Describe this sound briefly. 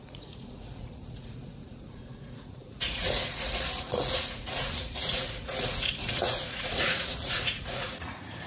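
A metal spoon stirring and tossing dry puffed rice in an aluminium kadai: dense rustling and crunching with the spoon scraping and clicking against the pan.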